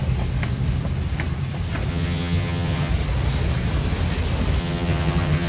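Steady, even rushing noise with a low hum underneath and a few faint ticks.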